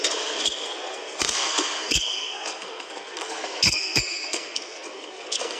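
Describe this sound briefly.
Badminton rally.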